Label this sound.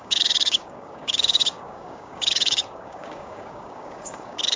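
crested tit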